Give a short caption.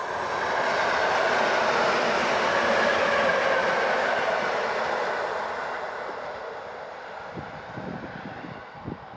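An EN71 electric multiple unit passing at speed.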